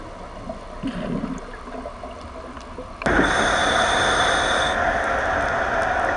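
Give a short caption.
Scuba diver breathing through a regulator underwater.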